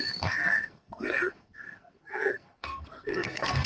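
Badminton rally: several sharp cracks of rackets striking a shuttlecock, spaced irregularly, with short high squeaks of court shoes on the mat between them.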